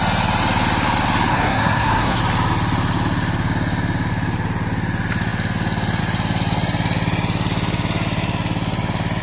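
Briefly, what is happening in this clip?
Two-wheel power tiller's single-cylinder diesel engine running steadily as it pulls a rotavator through mud.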